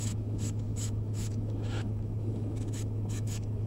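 Knife blade scraping the green pulp off a dried sisal leaf laid on a wooden board, in short rasping strokes about two or three a second, over a steady low hum.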